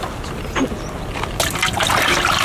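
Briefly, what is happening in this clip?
A hand swishing and rubbing black grapes around in a large tub of salted water to wash them.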